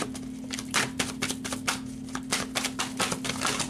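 A tarot deck shuffled by hand, the cards clacking together in a quick, irregular run of clicks, about five a second.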